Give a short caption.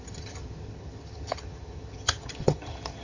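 Utility shears cutting through a thick foam sheet.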